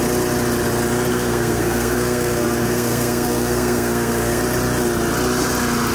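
8.5-horsepower Briggs & Stratton pressure-washer engine on a homemade push mower, running steadily at a constant pitch.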